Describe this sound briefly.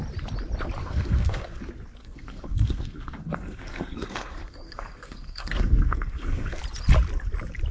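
Kayak paddle strokes: the paddle blade dipping, splashing and dripping water at an irregular pace.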